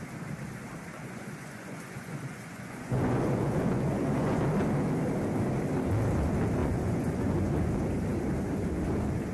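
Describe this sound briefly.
Pied avocets calling, a quick run of repeated high notes.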